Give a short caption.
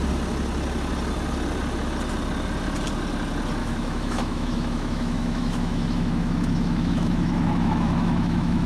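BMW 535d xDrive's three-litre turbo-diesel straight-six idling steadily with a low hum.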